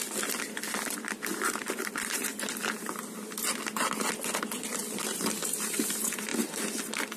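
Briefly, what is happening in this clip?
Plastic poly mailer bag crinkling and crackling as it is cut and torn open with scissors.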